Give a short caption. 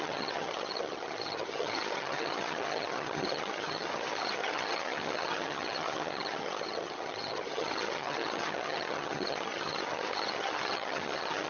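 Nature ambience of running or lapping water, a steady rushing hiss.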